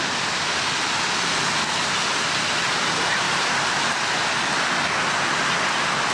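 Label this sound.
wind in leaves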